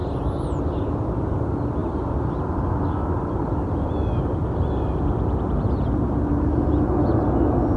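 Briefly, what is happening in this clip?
Boeing 747 freighter's four jet engines producing a steady low rumble as it climbs out after takeoff, growing slowly louder as it comes closer overhead.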